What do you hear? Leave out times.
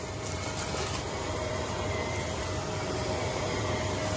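Vacuum cleaner running steadily with a faint whine, sucking up a thick, clunky mix of debris that clicks and rattles through it now and then.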